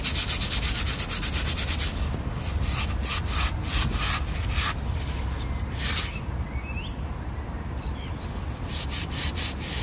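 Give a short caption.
Metal wire scouring pad scrubbing the glazed surface of a smoke-fired raku ceramic piece: quick back-and-forth scraping strokes in several bursts, with short pauses between them.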